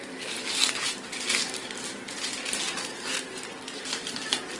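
Light, irregular crinkling and rustling of small laminated paper pictures being picked up and handled, a quick run of small crackles.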